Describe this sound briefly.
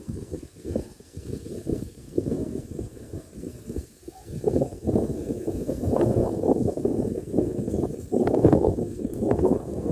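Gusty wind buffeting the microphone.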